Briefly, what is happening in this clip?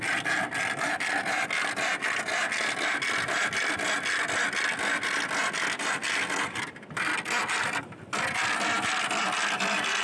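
A steel rod rubbed rapidly back and forth against a wooden stake driven into a tidal sand flat, making a continuous rasping.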